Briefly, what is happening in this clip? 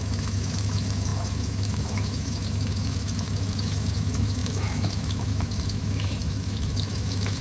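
Chopped onions sizzling in hot oil in an aluminium karahi, a steady hiss with small scattered crackles.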